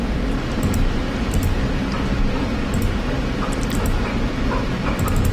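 A few faint, irregularly spaced clicks from a computer mouse and keyboard, over low room noise.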